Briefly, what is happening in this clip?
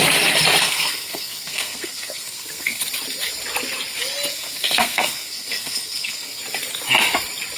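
Shallow muddy pond water sloshing and splashing as a person wades and works a long-handled hand net, with several sharp splashes.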